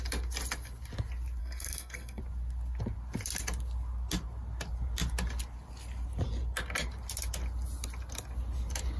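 Irregular metallic clicks and short runs of rapid ticks from a torque wrench with a hex bit tightening the pinch bolts of a Shimano XT crank arm, over a steady low hum.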